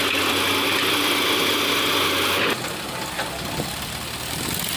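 Excavator's diesel engine running steadily while it loads sand. About two and a half seconds in, the sound changes suddenly to a quieter Sonalika farm tractor's diesel engine running at low revs.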